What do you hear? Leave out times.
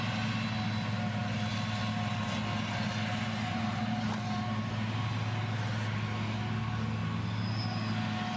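Claas Jaguar 970 forage harvester working under load, chopping triticale through its Direct Disc header and blowing it into a trailer, together with the engine of the tractor running alongside. A steady deep engine drone carries a steady higher whine over it, and the deepest part of the drone falls away late on.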